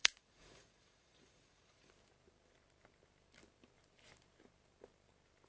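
Clear plastic film and tray of a salami pack crinkling and clicking as fingers peel the thin slices apart. There is one sharp click about a third of a second in, then scattered soft rustles and ticks.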